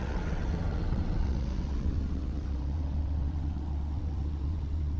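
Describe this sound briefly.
Wind rumbling on the microphone over a steady low drone.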